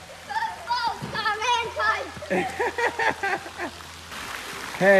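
Children's voices calling and shouting in short, high calls, with one louder call near the end, over the faint steady splashing of a fountain.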